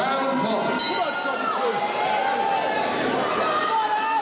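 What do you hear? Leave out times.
Boxing crowd shouting and cheering, many voices overlapping.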